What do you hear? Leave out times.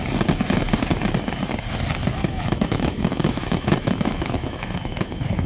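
Fireworks display with many shells bursting at once: a dense, continuous stream of bangs and crackling with no break.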